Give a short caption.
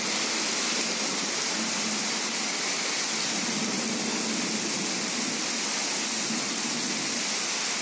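Heavy rain pouring down steadily as an even, dense hiss.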